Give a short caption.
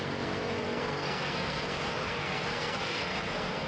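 A floatplane's propeller engine running steadily, a continuous drone with a low hum.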